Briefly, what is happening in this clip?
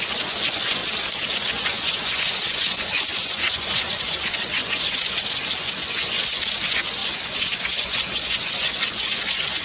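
Steady rain falling: an even, high hiss of many drops, with no change in strength.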